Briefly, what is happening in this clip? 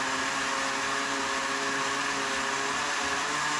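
Countertop blender running steadily at speed, its motor holding one even pitch, as it blends recycled cooking oil, dissolved lye and salt into a soap batter.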